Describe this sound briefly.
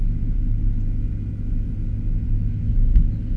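Steady low rumble inside a car's cabin as it drives over a snow-covered road, from the engine and tyres.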